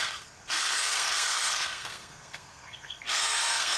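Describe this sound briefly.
Harbor Freight electric pole saw's motor run in repeated trigger bursts, about a dozen, each spinning up to a high whine and winding down again.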